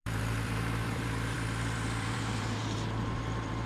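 Fecto tractor's diesel engine running steadily, a constant low drone with no change in speed.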